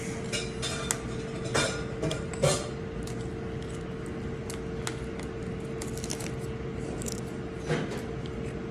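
A spoon scraping and clicking against the shell of a boiled balut egg as it scoops out the inside: a few short sharp clicks, several between about a half and two and a half seconds in and one more near the end, over a steady background hum.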